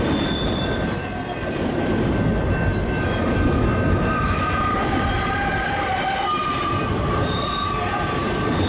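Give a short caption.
Double-stack intermodal freight train's well cars rolling past, a steady rumble of steel wheels on rail with wheel flanges squealing in many short high-pitched tones.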